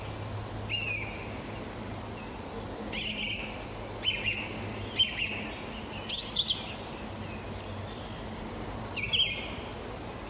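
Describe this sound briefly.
Evening songbirds singing.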